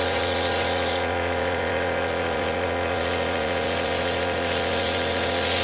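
Small airbrush compressor from a Revell Airbrush Basic Set running with a steady hum. Over it the airbrush hisses as it sprays paint. The hiss drops away about a second in and comes back for the last couple of seconds.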